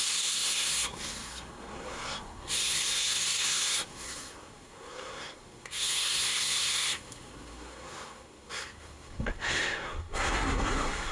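Three breathy rushes of air, each about a second long, as a vaper draws through a sub-ohm tank (Aspire Atlantis V2 with a 0.15 ohm nickel coil on a Vaporshark DNA 200) and blows out thick vapour. Softer, lower breathing follows near the end.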